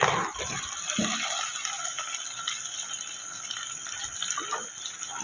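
Hot oil sizzling steadily in a pot with fennel seeds, green chillies, garlic and freshly added shallots, with a few soft knocks in the first second and again near the end.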